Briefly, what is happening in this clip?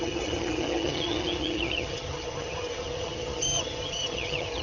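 Wild birds chirping and calling in short, repeated phrases, over a steady low hum that comes and goes several times.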